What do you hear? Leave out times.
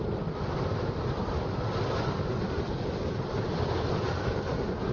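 Steady rush of wind over a hang glider in flight, buffeting the microphone of a camera mounted on the wing.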